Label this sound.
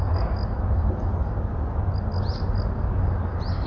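cricket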